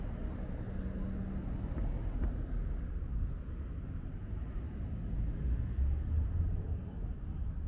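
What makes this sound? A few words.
engine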